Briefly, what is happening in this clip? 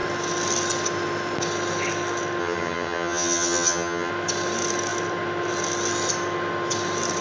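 Futaba S3001 hobby servo whirring in about five short bursts as its motor and gears swing the horn, driven by a 555-timer servo tester, over a steady electrical hum.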